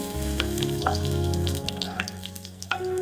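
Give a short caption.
Spring onion pieces frying in hot oil in a wok: a steady sizzle with scattered crackles and pops as the scallion oil is made.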